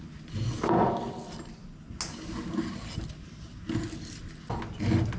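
A large kitchen knife filleting a fish on a cutting board: scraping and slicing strokes with scattered clicks, and one sharp knock with a brief ring about a second in.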